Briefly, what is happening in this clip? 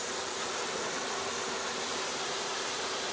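Kubota ER470 combine harvester running steadily as it cuts rice, a loud constant machine noise.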